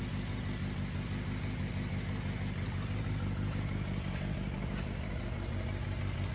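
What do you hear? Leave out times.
Suzuki Bandit 400V's inline-four engine idling steadily through a Yoshimura aftermarket muffler.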